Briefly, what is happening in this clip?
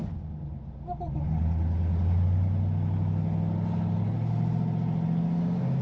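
392 (6.4-litre) Hemi V8 idling, heard from inside the truck's cab.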